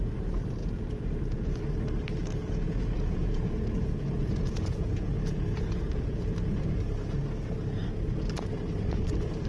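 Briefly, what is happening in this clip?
Ford Endeavour SUV driving slowly over a rough dirt track, heard from inside the cabin: the engine keeps up a steady low rumble, with scattered knocks and rattles as the wheels go over ruts and stones.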